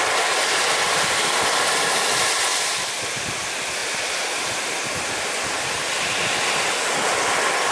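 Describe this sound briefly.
Sea waves washing in on the shore.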